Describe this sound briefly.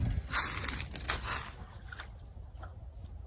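A garden rake dragged through shallow, muddy creek water and debris: repeated irregular strokes of sloshing, splashing and scraping as leaves and sticks are pulled out of the water.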